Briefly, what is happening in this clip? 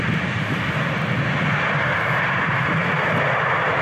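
Airbus A380 jet engines on the landing rollout, in reverse thrust on a wet runway.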